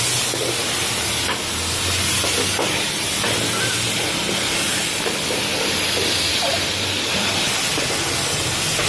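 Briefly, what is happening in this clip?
Chicken pieces and sliced green chillies sizzling in hot oil in a metal pot, with a spatula stirring them and clicking against the pot now and then.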